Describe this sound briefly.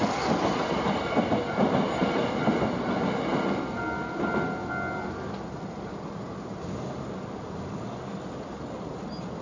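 Japanese level-crossing warning bell ringing steadily as a Hankyu Takarazuka Line train runs over the crossing.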